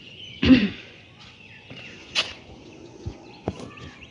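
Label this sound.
outdoor ambience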